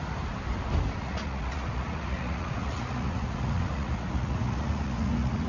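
Harley-Davidson touring motorcycle's V-twin engine idling, a low steady rumble that grows a little stronger about four seconds in.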